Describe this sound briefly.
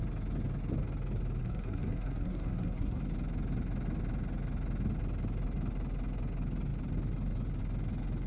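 Fiat 70-66 tractor's diesel engine running steadily under load while pulling a mower, heard from inside the cab.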